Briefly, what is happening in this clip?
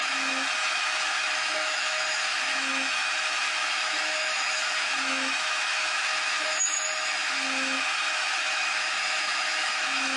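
A 0.75 kW CNC router spindle running with a steady high whine as a 2 mm end mill cuts aluminium angle in shallow passes.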